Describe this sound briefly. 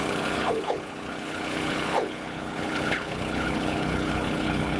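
A trackside engine running steadily at one constant speed, with a few short knocks.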